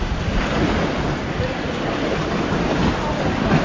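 Wind noise on the microphone over the steady wash of ocean surf against the rocks below.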